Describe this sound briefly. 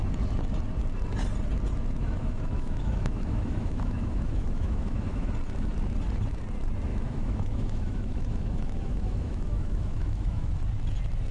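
Wind and road noise inside a moving car, with heavy low rumbling buffeting on the phone's microphone.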